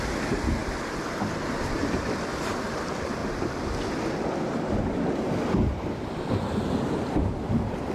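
Fast river water rushing past a drift boat riding a riffle, with wind buffeting the microphone and a few low thumps.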